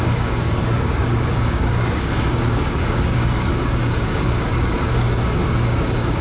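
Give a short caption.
Metro-North M3A electric railcar running along the track, heard from inside the passenger car: a steady, even low rumble.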